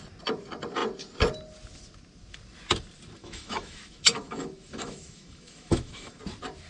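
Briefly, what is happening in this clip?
Steel spanners clicking and knocking on a bolt and metal fittings under a vehicle while a brake part is being taken off.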